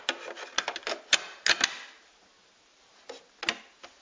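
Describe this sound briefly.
Mechanical clacks and clicks of a Teac A-170 cassette deck being handled: the cassette door and a tape going in, and its piano-key transport buttons being pressed.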